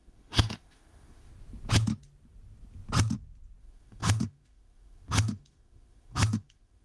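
King Arms Black Rain Ordnance airsoft electric gun firing single shots of 0.20 g BBs through a chronograph for a muzzle-velocity test: six short sharp shots about a second apart.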